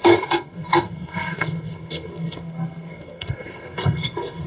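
Metal serving tongs clicking and tapping as chicken pieces are picked up and set on a paratha: three sharp clicks in the first second, then a few softer ticks and a small knock near the end.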